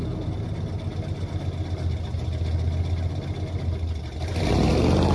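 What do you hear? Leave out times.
A short thump.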